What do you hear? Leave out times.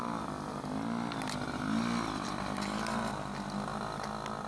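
Small 50cc dirt bike engine running under a beginner rider's throttle.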